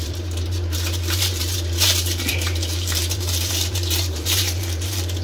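Aluminium foil crinkling and rustling in irregular scratches as hands twist a rolled sheet into a cone, over a steady low hum.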